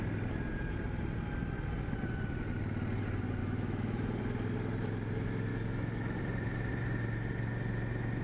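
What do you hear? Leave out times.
Royal Enfield Shotgun 650's parallel-twin engine running while the bike is ridden, its note shifting in pitch a few times as the speed changes, over steady road and wind noise.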